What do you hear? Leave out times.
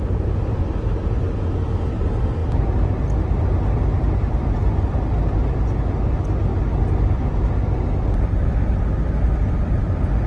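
Box truck's diesel engine and tyre noise heard from inside the cab at highway speed: a steady low drone.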